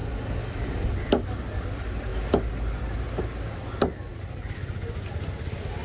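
A heavy curved fish knife chopping through skipjack tuna into a wooden block: about five sharp chops, roughly a second apart. A steady low rumble runs underneath.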